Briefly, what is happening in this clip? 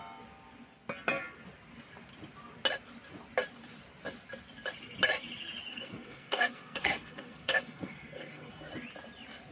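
Whole spices (coriander seed, fennel, cumin, dried red chillies, cardamom and cinnamon) tipped from a steel plate into a metal wok.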